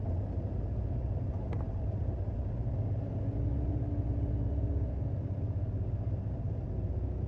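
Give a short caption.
Concrete mixer truck's engine running with a steady low rumble, with a few faint clicks over it.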